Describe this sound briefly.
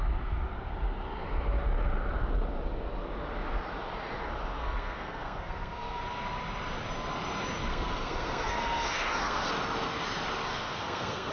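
Boeing 767-200 jet engines at takeoff thrust as the airliner lifts off and climbs away.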